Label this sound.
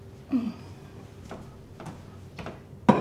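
kitchen utensils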